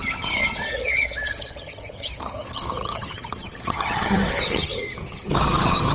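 Birds chirping and twittering in a woodland ambience, many short rising and falling chirps. Near the end a louder breathy rushing sound comes in.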